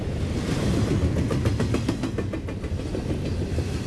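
CSX double-stack intermodal container train passing close by: loud, steady rumble of steel wheels on the rails, with a quick run of sharp clicks about a second in that ends near three seconds.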